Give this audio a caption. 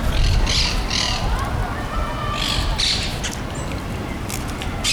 Soundscapes > Urban
Urban Ambience Recording in collab with EMAV Audiovisual School, Barcelona, November 2026. Using a Zoom H-1 Recorder.